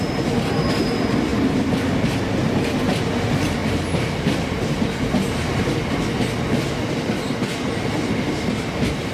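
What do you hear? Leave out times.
Freight train rolling past, its wheels clicking steadily over the rail joints.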